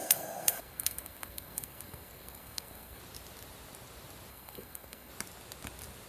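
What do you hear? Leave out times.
A handheld butane torch hisses steadily as it is held to firewood in a small metal fire pit.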